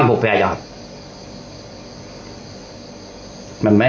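A man speaks Khmer for under a second, then pauses for about three seconds in which only a faint, steady high-pitched buzz remains; he starts speaking again near the end.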